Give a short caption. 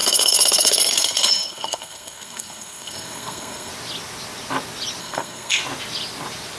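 Farm machinery and metal sounds.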